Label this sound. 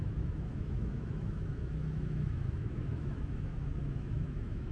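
road traffic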